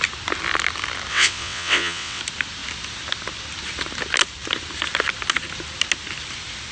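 A plastic small hive beetle trap being handled: irregular sharp plastic clicks and crackles, the loudest about four seconds in and again near the end.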